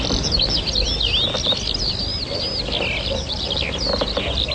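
Many small birds singing at once, a dense chorus of quick chirps and short rising and falling whistles that overlap throughout.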